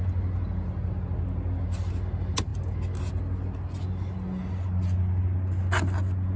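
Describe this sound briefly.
Plastic push clips being pressed into a trim cover.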